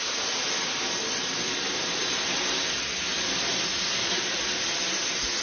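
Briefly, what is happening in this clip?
Air-fed spray gun spraying glue onto a door panel board and padding: a loud, steady hiss in four long runs, cut off cleanly each time the trigger is released.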